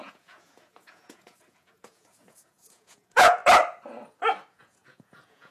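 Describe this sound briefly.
A puppy barking in play.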